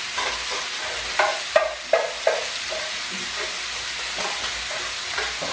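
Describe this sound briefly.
Squid, green chilies and shallots sizzling steadily as they stir-fry in an aluminium wok.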